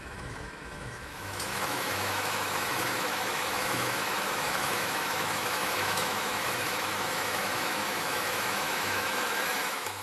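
Electric hand mixer running, its twin wire beaters whipping a thick, pale mixture in a glass bowl. It gets loud about one and a half seconds in and stops about a second before the end.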